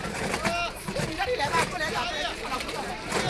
Many elderly people gathered in an area to play mahjong, Binaural recording, Zoom H6+ Soundman OKM II